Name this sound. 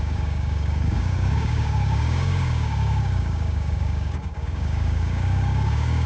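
motorcycle engine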